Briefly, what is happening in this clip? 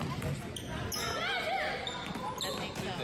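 Basketball game sounds in a large gym: a ball bouncing on the hardwood floor in short knocks, under spectators' talk and chatter, with the hall's echo.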